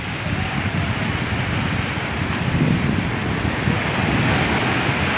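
Surf washing up on a sandy beach in a steady hiss, with wind buffeting the microphone.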